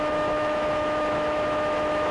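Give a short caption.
Electric motor and propeller of an RC flying wing, heard from an onboard camera.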